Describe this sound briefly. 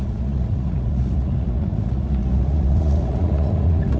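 Car driving in city traffic, heard from inside the cabin.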